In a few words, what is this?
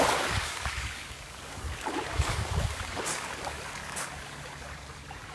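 ocean waves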